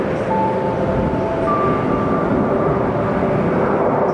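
Jet engines of an Airbus A321 airliner running as it rolls along the runway: a steady rushing noise with faint, higher whining tones that shift now and then.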